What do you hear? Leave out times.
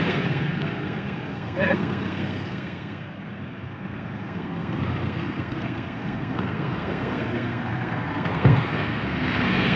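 A convoy of pickup trucks and small cars driving past one after another. Their engines and tyres run steadily, swelling louder each time a vehicle passes close.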